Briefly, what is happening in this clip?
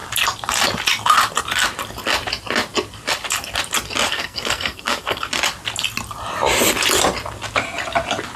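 Someone eating kimchi.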